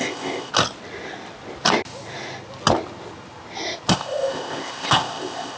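A long-handled hoe chopping into soft, loose dark soil to dig a planting hole: six even strikes about a second apart.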